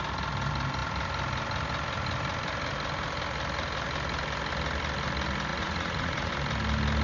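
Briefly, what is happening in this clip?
Isuzu NPR Pro's 4,778 cc 4HL1-TC four-cylinder turbo diesel running with the bonnet open.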